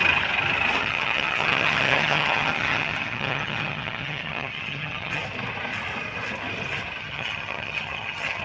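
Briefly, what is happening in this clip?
Mahindra Bolero pickup's engine running as the vehicle pulls away and drives a round on a gravel track.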